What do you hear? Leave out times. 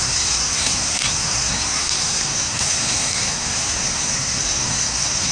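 Steady high-pitched chorus of insects chirping, with a faint evenly repeating pulse beneath it. A few short, sharp clicks sound.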